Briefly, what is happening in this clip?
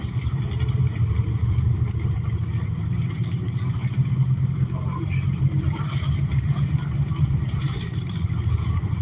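Interior of a 2014 New Flyer XN40 natural-gas city bus on the move: a steady low drone from its Cummins Westport L9N engine and the road.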